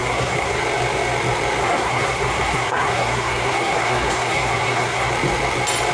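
Stand mixer running steadily at low speed, its motor giving an even hum, as coconut is sprinkled into the cookie dough it is mixing. There are a couple of light ticks, one about three seconds in.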